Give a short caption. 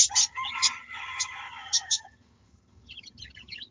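Budgerigars chirping in quick high-pitched trains again and again.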